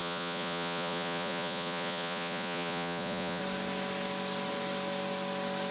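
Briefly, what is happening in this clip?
A machine motor running steadily, with fixed humming tones over a constant loud hiss and no change in speed.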